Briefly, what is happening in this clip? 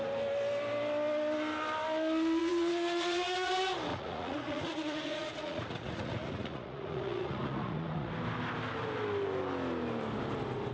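Racing car engines at high revs, the pitch climbing through the gears and dropping back at each shift as the cars pass by.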